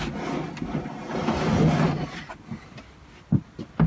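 Parts of a replica R2-D2 droid being handled as a leg is fitted to the body: a scraping, rubbing noise for the first couple of seconds, then two short knocks near the end.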